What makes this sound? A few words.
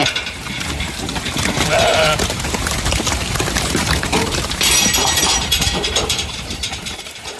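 sheep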